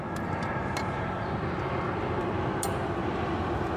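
Steady vehicle-like background noise, with a few sharp metallic clicks as a spoke wrench is fitted to and turned on the spoke nipples of a motorcycle's spoked wheel to tighten loose spokes.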